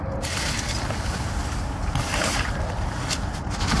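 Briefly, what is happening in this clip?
Rubbish rustling and shifting inside a large commercial waste bin as someone piles it up underfoot to climb out.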